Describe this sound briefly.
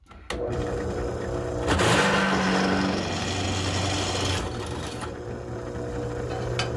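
A few light knocks as a steel plate is handled on a benchtop drill press table.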